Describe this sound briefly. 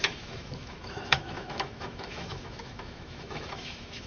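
Irregular sharp metallic clicks and taps from a screwdriver working a screw into a graphics card's metal mounting bracket in a steel PC case.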